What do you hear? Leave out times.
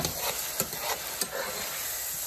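Diced steak, peppers and onions sizzling in a frying pan as a slotted spatula stirs them, with irregular clacks and scrapes of the spatula against the pan.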